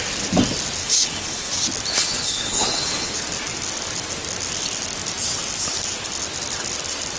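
Steady outdoor background noise with insects, broken by a few faint high chirps and a thin whistle, and a couple of light clicks.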